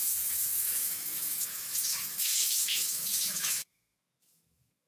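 Shower running, its water spraying and splashing as a steady rush, which stops abruptly about three and a half seconds in; then near silence.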